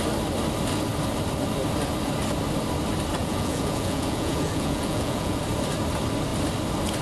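Steady low rumble inside the cabin of an Airbus A380 on approach: engine and airflow noise heard from a window seat.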